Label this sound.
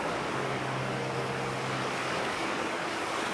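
ocean waves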